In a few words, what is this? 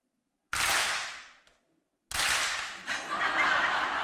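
clapping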